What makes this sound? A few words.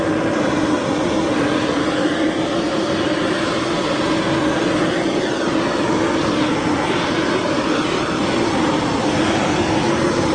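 propane torch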